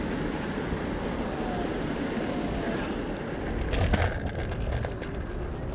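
Wind buffeting the microphone and road noise from a moving electric scooter, a steady low rush. About four seconds in there is a brief clatter and thump, as of the scooter going over a bump.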